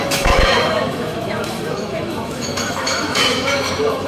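Metal clank of a barbell's collars and weight plates as loaders handle them on the bar: one loud ringing clank about half a second in and a lighter click near the end.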